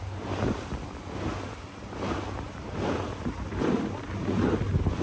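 Wind gusting and buffeting the microphone in irregular surges over a low, steady boat-motor hum.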